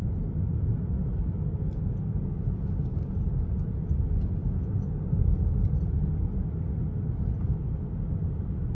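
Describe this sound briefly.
Steady low rumble of road and engine noise heard inside a moving car's cabin.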